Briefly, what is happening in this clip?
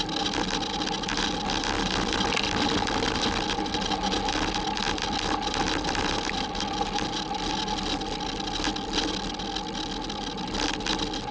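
A bicycle rolling over a rough dirt and gravel track: continuous rattling and clattering of the bike and its camera mount, with a steady hum underneath.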